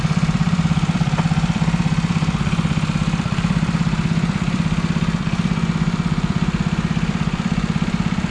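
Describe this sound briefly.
A steady low mechanical drone that slowly grows a little louder.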